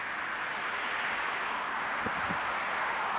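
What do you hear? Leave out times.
Jet noise of an Airbus A320-200 on final approach, its twin IAE V2500 turbofans a steady rushing noise that grows slowly louder as the aircraft nears.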